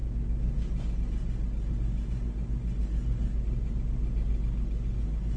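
Steady low rumble of a Redmax bench-burner torch flame running without a break while glass is heated in it.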